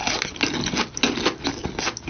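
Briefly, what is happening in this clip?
Close-miked chewing of a crisp fried snack: a dense run of small crunches and wet mouth clicks.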